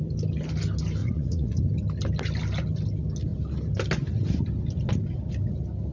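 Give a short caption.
Small waves lapping and dripping against a moored boat and the harbour edge: scattered small splashes and drips over a steady low hum.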